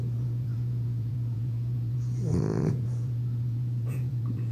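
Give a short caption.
French bulldog snoring in its sleep.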